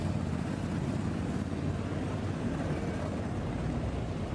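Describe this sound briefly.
Alstom Citadis 302 low-floor trams running on street track: a steady rumble of wheels and running gear.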